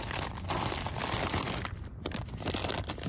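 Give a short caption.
Heated vest being handled.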